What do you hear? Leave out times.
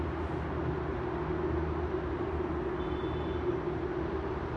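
Distant city traffic heard from high above the street.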